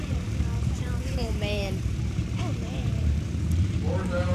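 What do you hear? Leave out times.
Farm tractor engine running steadily with a low, even hum, under nearby people's conversation.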